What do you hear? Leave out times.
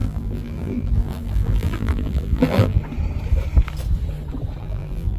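Tour boat's motor running.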